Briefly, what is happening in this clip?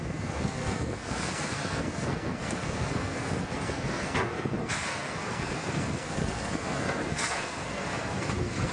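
Heavy hydraulic excavator's diesel engine and hydraulics running as its sorting grab dumps scrap iron into a steel container, with continuous metal scraping and clattering.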